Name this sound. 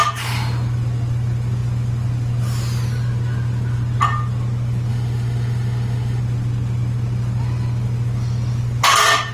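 barbell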